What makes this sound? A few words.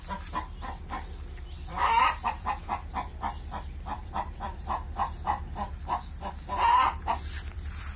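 chicken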